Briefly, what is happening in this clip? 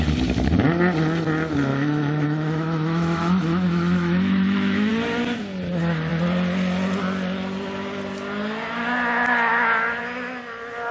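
Historic rally car's engine revving hard.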